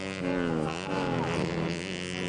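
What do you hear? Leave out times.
Modified four-stroke underbone (bebek) motorcycle engines racing on a dirt track, their pitch rising and falling again and again as the riders rev through the straights and back off for the corners.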